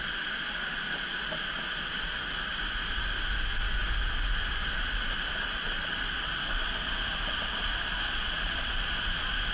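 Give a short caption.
Steady outdoor ambience of a jungle pool: a constant high insect drone over the hiss of water cascading.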